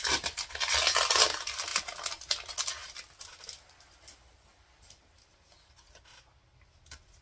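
Foil booster-pack wrapper being torn open and crinkled, a dense rustle for about three seconds, followed by a few faint clicks.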